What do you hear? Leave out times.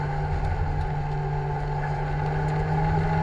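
Lotus Elise 111R's 1.8-litre four-cylinder VVTL-i engine running hard at high revs, with wind and road noise in the open cockpit.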